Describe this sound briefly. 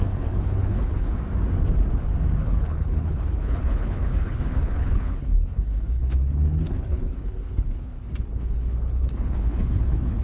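Interior of a moving Rover car: steady engine and road noise.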